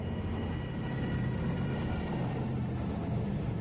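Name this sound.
track machine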